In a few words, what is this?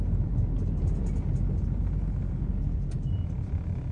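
car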